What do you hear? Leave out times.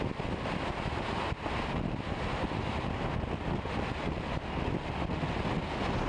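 Buick Regal T-Type's turbocharged V6 running low.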